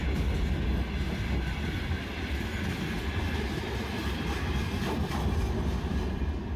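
Freight train wagons, boxcars and tank cars, rolling past close by: a steady rumble of steel wheels on the rails with the clickety-clack of wheels over rail joints.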